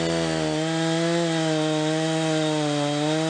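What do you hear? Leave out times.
Huztl 372, a Husqvarna 372XP-clone two-stroke chainsaw built with a 52 mm big-bore cylinder, running at high revs while cutting into the base of a large tree trunk, its pitch steady with a slight waver.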